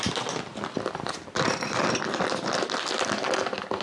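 Small clear plastic bag crinkling as it is handled to take a small part out: a dense run of crackles with a short break about one and a half seconds in, louder after it.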